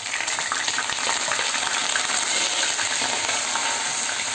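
Grated onion sizzling in hot oil in a nonstick kadai, stirred with a wooden spatula: a steady hiss that swells as the onion hits the oil, with small crackles through it.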